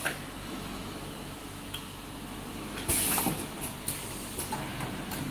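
A dual-head spin welding machine running through its automatic cycle: three short hisses of compressed air from its pneumatic cylinders, about every two and a half seconds, over a steady machine hum.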